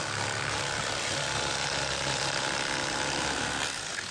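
Electric fillet knife running steadily with a motor hum and buzz as it cuts along a fish fillet to zip out the bloodline; it stops shortly before the end.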